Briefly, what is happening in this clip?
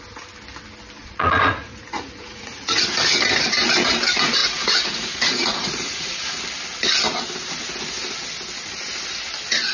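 Noodles being stir-fried in a steel kadai.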